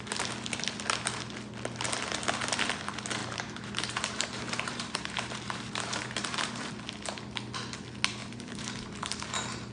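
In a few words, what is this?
plastic bag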